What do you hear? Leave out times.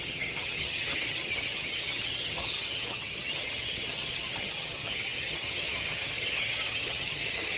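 A colony of flying foxes (large fruit bats) calling together.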